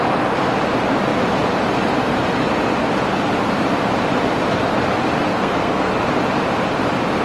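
Steady rushing noise with no distinct events, with a short falling hiss right at the start.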